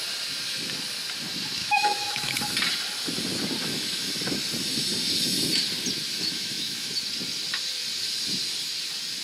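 Class 52 'Kriegslok' steam locomotive TЭ-5933 moving slowly, with a steady hiss of steam over a low rumble and scattered clicks. A sharp knock with a brief squeal comes about one and a half seconds in.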